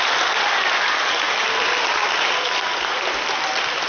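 Audience applauding, a dense steady clapping that eases off slightly toward the end.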